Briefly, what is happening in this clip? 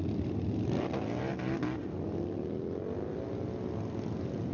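Several motorcycles running together as a group, their engines revving up and down at overlapping pitches.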